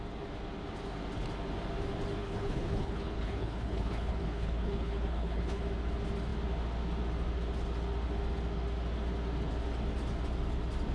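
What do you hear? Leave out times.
London bus heard from on board while driving: a low engine drone over a steady hum, swelling and easing with the bus's speed.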